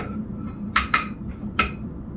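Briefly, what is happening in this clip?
Slotted spatula knocking and scraping against a small single-egg skillet while stirring butter to help it melt: about a dozen irregular clinks, each with a short ring from the pan.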